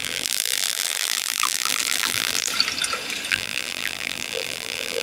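White wine being poured from a bottle into wine glasses. The liquid pours in loudest for a second or two, about a half seconds in, then tapers off.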